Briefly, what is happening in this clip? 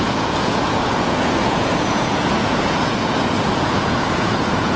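Steady rain falling on shallow pools, mixed with trickling water, making an even hiss.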